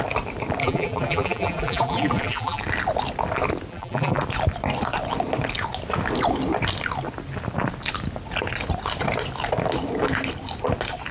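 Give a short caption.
Close-miked eating: a person biting and chewing crunchy food, a dense, irregular run of sharp crunches.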